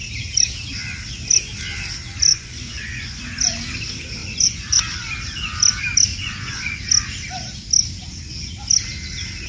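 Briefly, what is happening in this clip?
Outdoor ambience: a steady high insect drone.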